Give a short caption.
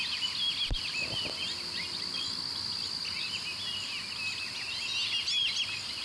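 Small songbirds chirping and twittering in busy bouts over a steady high-pitched insect trill.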